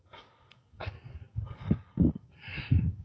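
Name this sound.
breathing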